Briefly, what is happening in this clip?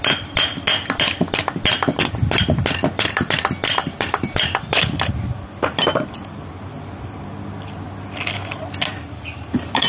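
Metal-on-metal clinking as a car drive shaft's splined end is pulled and worked out of its housing.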